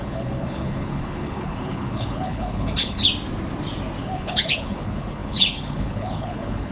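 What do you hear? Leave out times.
Birds chirping outdoors.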